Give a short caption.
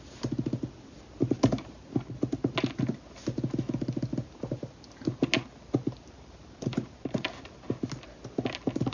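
Typing on a computer keyboard: bursts of quick key taps with short pauses between them.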